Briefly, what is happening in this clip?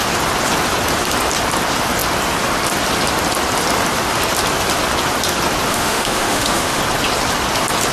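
Steady rain falling: a constant hiss dotted with many sharp, separate drop ticks.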